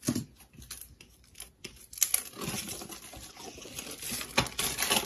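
Plastic wrapping of a comic book pack being torn open and crinkled, with irregular crackles and rustles and a louder rustle near the end.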